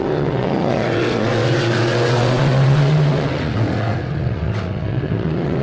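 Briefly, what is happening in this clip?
Vintage Trans-Am race cars' V8 engines as the cars pass in several loud waves. The engine notes fall and rise in pitch as each car goes by.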